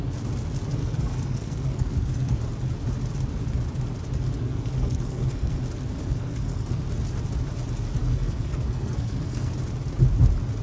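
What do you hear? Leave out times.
Car cabin noise while driving on a wet highway in heavy rain: a steady low rumble of tyres on wet pavement, with a hiss of rain and spray.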